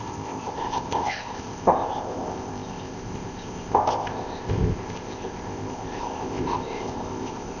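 Domestic cat giving a few short, sudden meows, the loudest about one and a half and three and a half seconds in.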